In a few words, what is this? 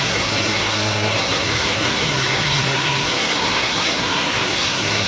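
noise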